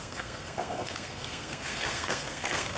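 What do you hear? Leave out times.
Paper napkins being handled: soft rustling and crinkling, heard as a string of short, scattered rustles and light ticks.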